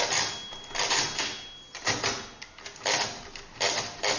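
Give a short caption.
Facit pinwheel mechanical calculator being cranked by hand, its gears and counter wheels clattering in a quick burst with each turn, about ten turns in a row, as it works through a division by repeated subtraction.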